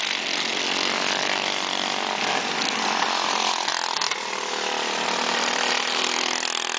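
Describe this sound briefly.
Several racing go-kart engines running hard together in a high, buzzing drone.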